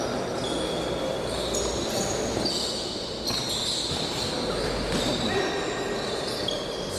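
Futsal being played on an indoor court: many short, high squeaks of shoes on the sports floor and ball kicks, echoing in a large hall.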